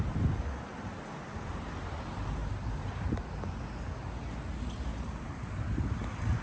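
Outdoor street noise: wind buffeting the microphone in uneven gusts over road traffic.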